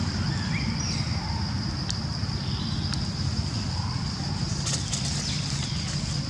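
A steady high-pitched insect drone over low outdoor rumble, with a few faint clicks, the last about four and a half seconds in.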